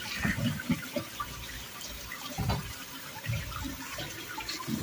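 Tap water running in a kitchen sink as peppers and tomatoes are rinsed by hand, with uneven splashing.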